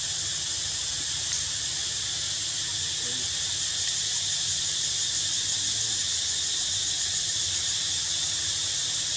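Steady high-pitched chorus of insects, a continuous drone without a break, over a faint low rumble.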